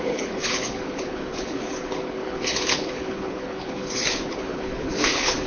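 Dry skin of a salted, dried vobla crackling as it is peeled off by hand: a few faint, short crinkling rustles.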